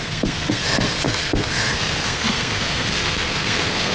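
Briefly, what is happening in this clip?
Steady rain, gradually getting louder.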